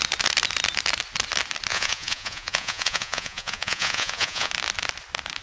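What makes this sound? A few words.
firework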